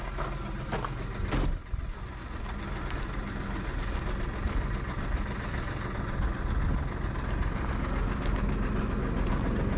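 Tractor engine idling steadily, with one sharp bang about one and a half seconds in.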